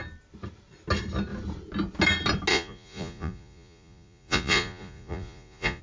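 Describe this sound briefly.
Irregular metal clanks and knocks of a mini tire changer's steel mount/demount bar as it is levered around the wheel rim and center post, working a new tire's bead onto the rim. The clanks come at uneven intervals, several of them sharp and loud.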